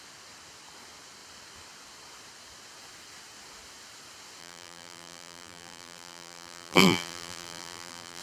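Steady rushing of a waterfall's falling water. About six and a half seconds in, a brief voice sound falls in pitch.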